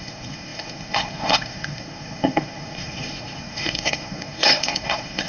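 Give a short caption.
A small clear plastic cup handled by hand, giving scattered crinkles and clicks of thin plastic.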